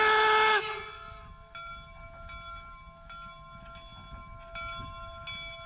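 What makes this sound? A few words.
steam locomotive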